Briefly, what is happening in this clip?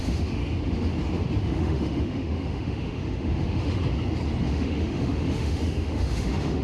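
A freight train of container wagons passing: a dense rumble of wheels on rail, with repeated clickety-clack from the wheels crossing rail joints.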